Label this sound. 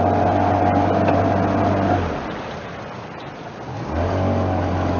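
outboard motor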